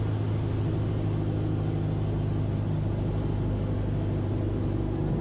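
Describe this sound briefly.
Van's RV-8 single-engine piston aircraft's engine and propeller droning steadily in flight during a low approach over the runway.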